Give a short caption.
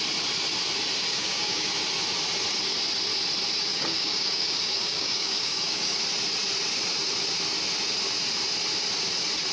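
Sawmill band saw running and cutting lengthwise through a mahogany log: a loud, steady, high-pitched hiss of the blade in the wood that runs without a break.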